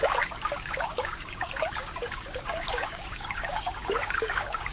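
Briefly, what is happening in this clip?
Water lapping and trickling at the shoreline: a constant patter of small splashes and gurgles.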